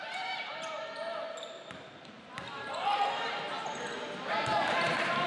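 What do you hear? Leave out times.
A basketball dribbled and bouncing on a hardwood gym floor during play, with players' voices calling out and echoing around a large gym.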